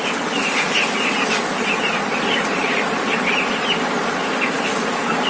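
A flock of 13-day-old broiler chicks cheeping, many short high peeps overlapping continuously, over the steady hum of a running fan.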